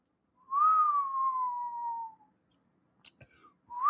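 A man whistling through pursed lips: one long note that rises briefly and then slides slowly downward, with a second short rising-and-falling whistle starting at the very end.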